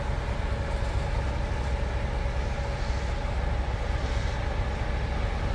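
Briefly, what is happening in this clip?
A coach bus idling at the kerb, a steady engine drone with a constant hum, over passing street traffic.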